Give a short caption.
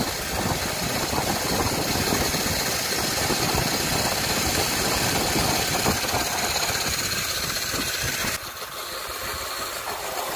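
Steady vehicle noise while riding, with wind rumbling on the microphone.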